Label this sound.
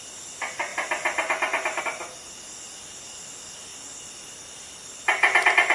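gecko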